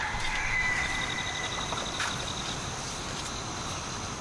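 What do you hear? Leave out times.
Bamboo poles knocking and clattering as they are handled.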